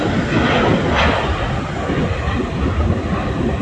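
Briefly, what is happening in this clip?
Jet airliner's engines rumbling as it climbs away after takeoff, a steady roar that slowly fades as the plane draws off.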